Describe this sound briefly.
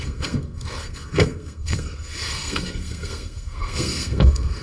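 Irregular knocks, clunks and rubbing as a tractor's metal dash panel is handled and worked into place on the steering column.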